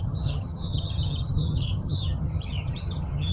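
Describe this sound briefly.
Wild songbirds chirping and singing in a garden.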